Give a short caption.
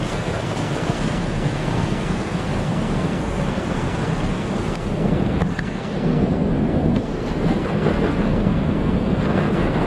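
Rushing, foaming water churning steadily, with repeated sharp splashes and clicks as a mesh bag of small oysters is dashed in the current to wash the mud off them.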